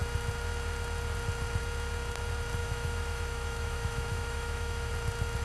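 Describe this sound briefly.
Piper Warrior's four-cylinder engine idling, heard through the cockpit intercom feed as a low, uneven rumble beneath a steady electrical hum and whine with hiss.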